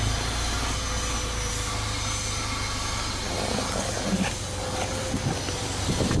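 Subaru Legacy 2.5GT's turbocharged EJ25 flat-four engine idling steadily after a rev, with a steady low rumble and a faint constant hum. A burst of uneven noise comes in near the end.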